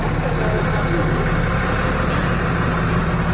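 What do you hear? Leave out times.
City bus engine running, heard from inside the passenger cabin.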